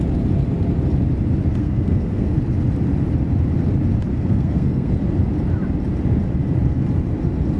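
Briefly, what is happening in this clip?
Boeing 787-8 airliner rolling on the ground, heard from inside the passenger cabin: a steady, deep rumble of engines and wheels, with a faint steady high tone above it.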